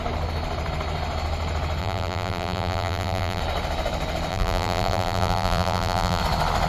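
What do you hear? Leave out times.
Light two-bladed helicopter's rotor and engine running as it comes in low to land, growing louder as it nears and settles onto the ground.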